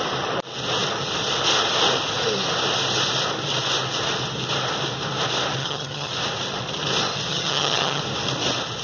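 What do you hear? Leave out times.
Heavy rain hitting a moving car's roof and windscreen in a storm, heard from inside the car, mixed with wind and road noise.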